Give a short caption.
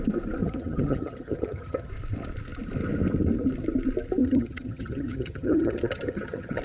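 Underwater sound from a GoPro held below the surface over a coral reef: a steady, muffled water rush dotted with many small sharp clicks and crackles.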